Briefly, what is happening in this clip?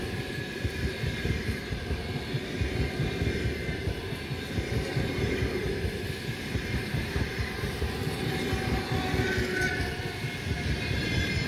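An EP2K electric locomotive hauling a long passenger train through a station at speed.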